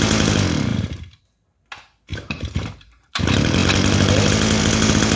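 Mitsubishi T170 two-stroke brush-cutter engine idling, then dying out about a second in. After a pause broken by a couple of short noises, it is pull-started again and idles steadily.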